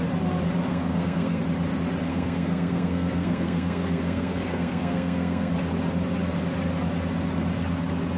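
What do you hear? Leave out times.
Inboard diesel engine of a wooden abra water taxi running steadily at cruising speed, a constant low hum that does not change.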